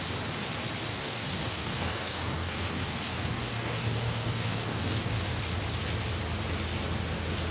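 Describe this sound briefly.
Heavy rain falling steadily, hissing on hard surfaces.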